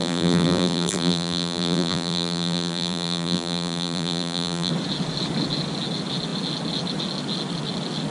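Steady, faint chorus of insects trilling high, with a single sharp click about a second in.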